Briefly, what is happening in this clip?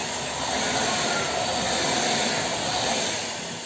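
PKP Intercity ED250 Pendolino electric trainset passing at high speed.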